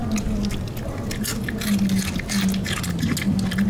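Small dog chewing pieces of raw cabbage: crisp crunching bites, coming quickly from about one and a half seconds in and thinning out after three seconds.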